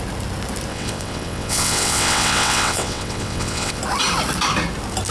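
Pancake batter sizzling in hot oil in a stainless steel frying pan while a metal spatula presses and scrapes it against the pan, with louder stretches about two seconds in and again around four seconds in. The frying sound is still going, which the cook takes as the sign that the pancake is not yet done.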